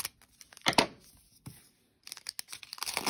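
Foil wrapper of a trading card pack being torn open and crinkled by hand: scattered crackles, a louder tear about a second in, and dense crinkling near the end.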